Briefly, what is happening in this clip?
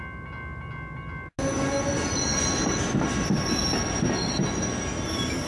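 Passenger train cars rolling slowly past on a curve: steel wheels squealing in high steady tones, with sharp clicks and knocks from the wheels over the track.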